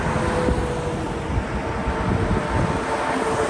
Sound effects > Vehicles
Sun Dec 21 2025 (23)
highway, road, truck